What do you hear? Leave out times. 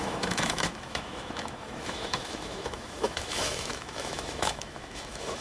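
Sharp plastic clicks and knocks as the bottom cover of a Dell Inspiron G3 3579 laptop is pried loose and lifted off, its clips letting go, with some paper rustling.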